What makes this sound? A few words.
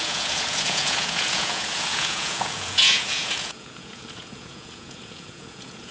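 boiling water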